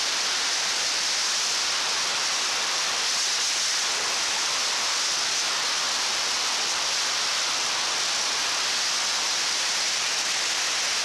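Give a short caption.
Wind rushing over the microphone of a camera on a moving motorcycle: a loud, steady hiss with no engine note standing out.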